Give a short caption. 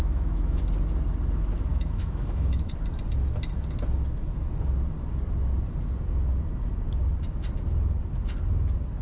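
Cab interior of a Mercedes Actros truck driving slowly over brick paving: a steady low engine and road rumble, with a few faint clicks and rattles scattered through it.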